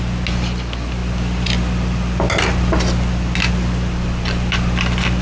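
Scattered light clicks and taps of small plastic model-kit parts being handled on a cutting mat, about a dozen in all, the loudest a quick double click about halfway through, over a faint steady hum.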